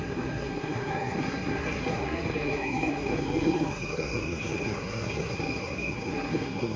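PKP Intercity Stadler FLIRT electric multiple unit pulling out on the adjacent track: a steady electric whine from its traction equipment over wheel-on-rail rumble, the whine shifting in pitch about three and a half seconds in.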